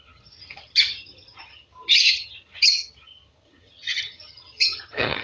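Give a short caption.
Lovebirds calling in short, sharp, high chirps.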